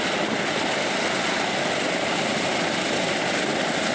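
Boeing B-17 Flying Fortress taxiing, its four Wright Cyclone nine-cylinder radial engines running steadily at low power with propellers turning.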